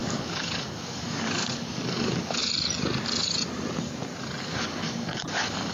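A cat purring, a faint steady rumble, with a few small clicks and rustles.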